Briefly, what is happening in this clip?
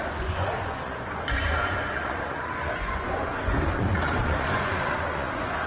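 Hockey arena crowd chatter.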